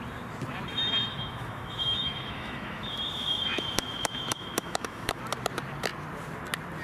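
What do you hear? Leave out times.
Referee's whistle blown for full time.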